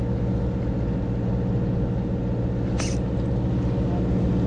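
Fishing boat's engine running with a steady low hum. A brief high squeak comes about three seconds in.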